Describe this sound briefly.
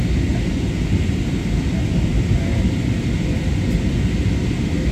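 Steady low rumble of a jet airliner's engines and airflow, heard from inside the passenger cabin.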